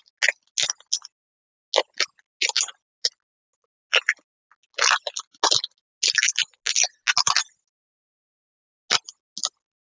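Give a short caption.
Short, irregular crackles and clicks of a freshly opened Pokémon booster pack being handled.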